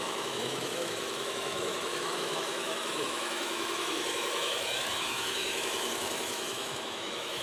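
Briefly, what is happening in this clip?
Radio-controlled model trucks and machinery running, with a steady mix of motor and gear whine.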